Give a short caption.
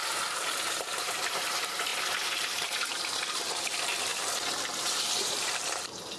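Marinated fish pieces sizzling and spluttering in hot oil in an aluminium kadai as they are dropped in and fried.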